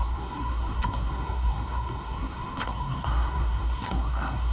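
Computer mouse clicking: four sharp, separate clicks, about a second in, twice close together near three seconds, and again about four seconds in. Under them a faint steady electrical hum and whine.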